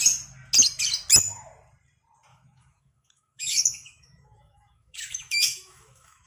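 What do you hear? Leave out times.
Two caged lovebirds, a cobalt and a 'Batman' colour variant, calling back and forth with short, shrill chirps that come in quick clusters with brief pauses between them.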